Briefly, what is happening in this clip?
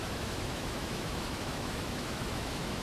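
Spillway outflow pouring into the river as churning white water: a loud, steady rush of water.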